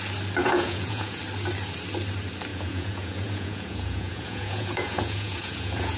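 Sliced capsicum and onion sizzling in hot oil in a nonstick pan as a spatula stirs them, with a few light taps and scrapes of the spatula against the pan. The sound drops out briefly near the end.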